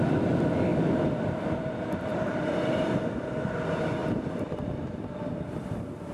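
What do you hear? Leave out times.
Rhaetian Railway Bernina line train running through a tight curve, heard from an open window: the steel wheels squeal in high, steady whistling tones that come and go several times, over the constant rumble of the running gear.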